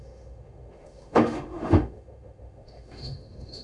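A cardboard box being handled and set down: two short, soft knocks about one and a half and two seconds in, then a couple of faint ticks near the end.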